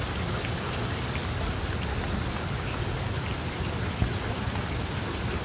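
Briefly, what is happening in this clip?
Steady rain falling, an even hiss of drops with a constant low rumble underneath.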